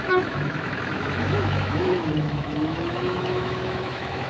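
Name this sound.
excavator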